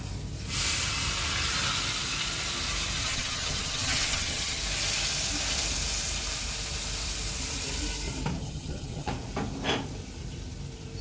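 Fish frying in hot oil in an uncovered pan, a loud steady sizzle that starts about a second in. Near the end the sizzle dies down and a few sharp metal clinks are heard as the pan is covered with its lid.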